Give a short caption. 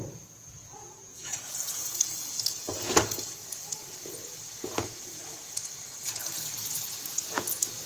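Spinach pakoras in gram-flour batter deep-frying in hot oil in a kadhai.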